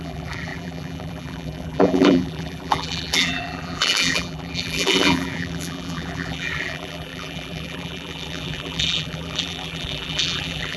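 A metal spoon and an aluminium lid clinking against a steel cooking pot as the pot is covered: about five sharp, ringing clanks over a few seconds.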